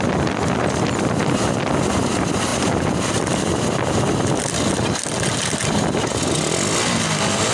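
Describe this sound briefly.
Suzuki Raider motorcycle engine accelerating.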